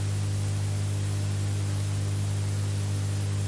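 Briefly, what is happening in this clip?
Steady electrical hum with hiss and no other sound: the 8 mm footage was shot silent, so only the transfer's background noise is heard.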